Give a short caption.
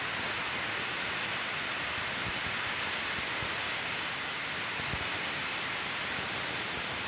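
A steady, even hiss with nothing else over it.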